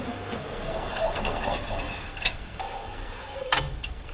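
Steady hissing background noise with a faint murmur of voices and two sharp knocks, one about two and a half seconds in and one near four seconds.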